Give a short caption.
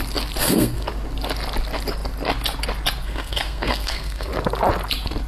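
Close-miked eating: wet chewing and crunching of wide flat noodles and bok choy, with many short mouth clicks.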